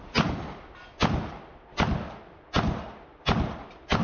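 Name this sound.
pistol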